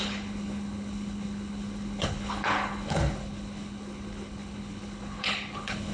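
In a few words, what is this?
clicks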